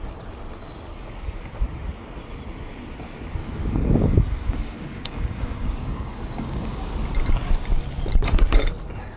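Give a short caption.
Redline BMX bike being ridden: steady tyre and road rumble with mechanical rattling from the bike.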